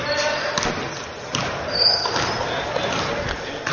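Basketball being dribbled on a hardwood gym floor, a few bounces ringing in a large echoing hall, under a low murmur of background voices.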